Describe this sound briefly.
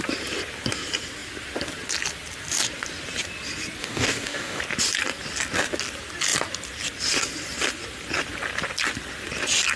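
Close-up eating sounds: wet mouth smacks and chewing of chicken curry and rice, with fingers squishing and mixing rice on a steel plate.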